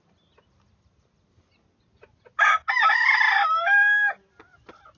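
Rooster crowing once, about two and a half seconds in: a short first note, a harsh middle part and a long held final note, all over in under two seconds.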